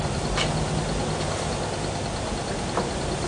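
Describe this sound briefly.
Experimental G1 bench generator running faintly: a steady low hum with a light, fast ticking above it and an occasional faint click.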